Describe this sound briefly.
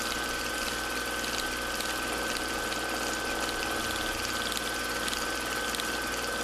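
Domestic sewing machine running steadily during free-motion stitching, a constant whine over a low hum.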